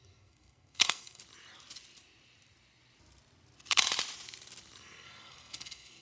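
A red apple cracking apart as it is crushed in a bare hand: a sharp crunching snap about a second in, and another a few seconds later. Each snap is followed by a brief crackle as the flesh splits.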